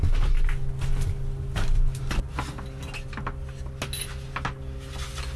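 Scattered light metallic clinks and knocks of tools and hardware being handled, over a steady low hum; louder in the first second or two, then fainter.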